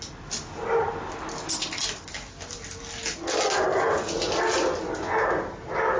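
A dog barking faintly: a regular run of about five barks starting about halfway in. Before that, a few light clicks of hands handling the bike's plastic rear light and rack.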